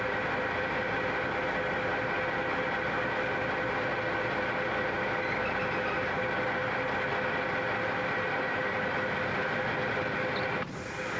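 Truck engine idling steadily, heard from inside the cab, with a brief dip in the sound about eleven seconds in.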